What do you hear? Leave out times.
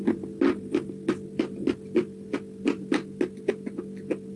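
Close-miked crunching and chewing of a marshmallow coated in hardened chocolate paste: a string of sharp, crisp crunches coming in bursts, over a steady electrical hum.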